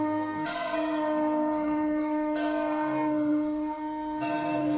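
Aarti bells ringing, struck several times, over a steady held tone that runs throughout.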